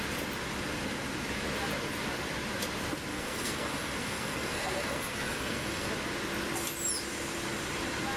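Interior of a 2009 NABI 40-SFW transit bus standing with its engine running: a steady rumble and hum. A droning tone steps up to a higher pitch about six seconds in.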